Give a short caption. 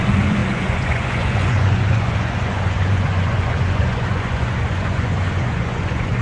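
Steady rush and splash of running water from a park pond's rock cascade and fountains.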